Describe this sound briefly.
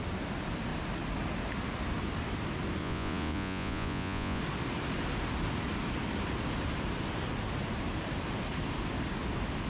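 Steady rushing of the Big Almaty River's fast water running through its concrete channel, a constant hiss with no breaks.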